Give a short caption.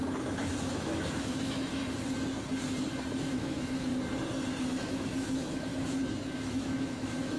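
Double-stack intermodal container train rolling past close by: a steady, loud rumble of steel wheels on rail with a continuous run of fine clicks from the wheels, and a faint thin high ring over the top.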